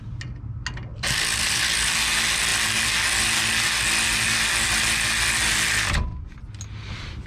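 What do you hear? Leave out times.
Cordless electric ratchet driving the brake caliper bolts home.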